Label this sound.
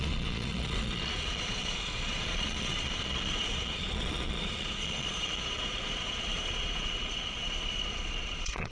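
zipline trolley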